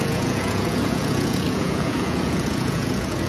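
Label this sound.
motorcycle engine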